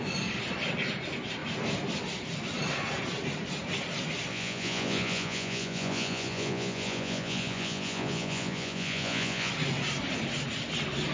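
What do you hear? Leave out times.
Machinery running with a steady, gritty grinding and rubbing noise.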